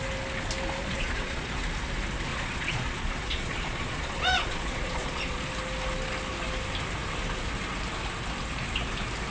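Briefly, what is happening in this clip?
Water from a small artificial rock waterfall pouring steadily into a pond.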